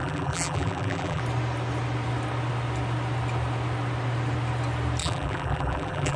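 Close-up chewing of a mouthful of boiled meat, with a few faint clicks, over a steady low hum.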